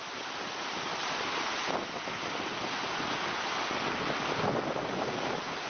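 Waves breaking and washing up a shingle beach: a steady rush of surf that swells and eases.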